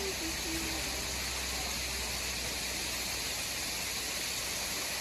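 Steady rushing noise, with a low rumble through the first half that fades out.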